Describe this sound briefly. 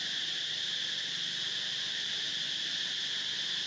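Steady, high-pitched insect chorus.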